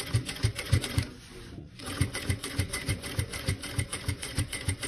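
Sewing machine stitching through quilt layers and binding at about five stitches a second, the needle's thumps steady and even. The stitching stops briefly about one and a half seconds in, then picks up again at the same pace.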